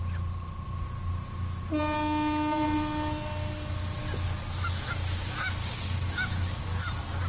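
Canada geese honking in short calls, mostly in the second half, and one long steady horn blast starting about one and a half seconds in and lasting about two seconds, the loudest sound. A steady low hum runs underneath.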